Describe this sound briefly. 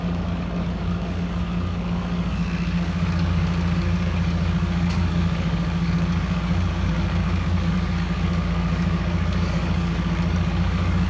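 Farm tractor engine running steadily.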